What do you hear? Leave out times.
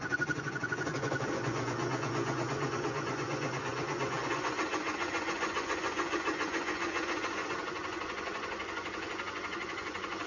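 Drill press running with a large Forstner bit boring into a wooden block, a steady motor hum under the noise of the bit cutting wood.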